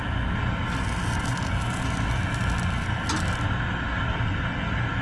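Seasoned chicken sizzling as it is laid on a hot gas grill's grate with metal tongs, over a steady low rumble, with one sharp click of the tongs on the grate about three seconds in.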